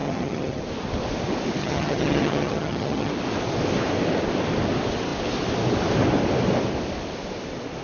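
Waves washing on open water, swelling and ebbing, with some wind buffeting the microphone; the sound fades down near the end.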